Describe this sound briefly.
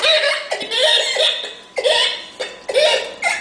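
A squeaky rubber ball toy being chomped over and over by a dog, giving a fast, unbroken run of high, bending squeaks.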